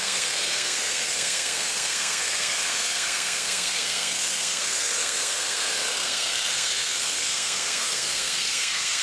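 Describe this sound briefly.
Narrow-gauge K-36 steam locomotive No. 484 venting steam in a loud, steady hiss, the engine sitting under pressure as it is readied for a run.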